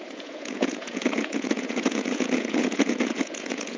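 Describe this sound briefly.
Mountain bike riding a bumpy dirt trail, heard through a bike-mounted action camera: a constant rattle and crackle of the camera jolting over the ground.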